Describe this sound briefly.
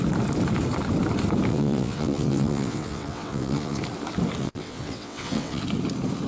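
Mountain bike rolling over a dirt and gravel track: tyres crunching and the bike rattling over the bumps, with a low rumble of wind on the microphone.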